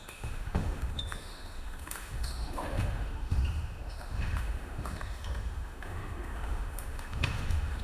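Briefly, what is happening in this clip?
A table tennis ball clicking off paddles and bouncing on the table during rallies and between points, with low thuds mixed in.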